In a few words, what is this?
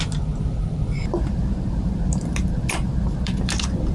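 paper wrapper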